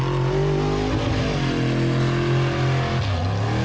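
Off-road truck engine revving hard, its pitch rising and falling, with a brief dip about a second in and a deeper drop a little past three seconds.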